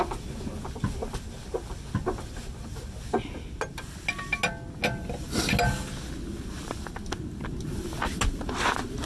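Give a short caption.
Scattered light clicks and short ringing metallic clinks from hand tools worked at a car wheel: the scissor jack and a cross lug wrench on the lug nuts.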